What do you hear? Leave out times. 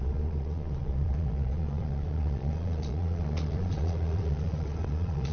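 Wright Eclipse Gemini double-decker bus, a Volvo B7TL, heard from inside the lower deck while under way.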